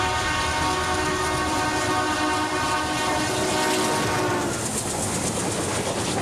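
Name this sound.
train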